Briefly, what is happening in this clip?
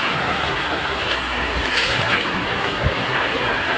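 A steady rushing noise with no pitch to it, holding an even level.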